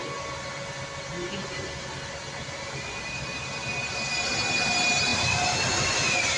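London double-decker bus driving close past, its engine and drive running with a high whine that sets in about halfway through, grows louder, and then drops in pitch and fades near the end.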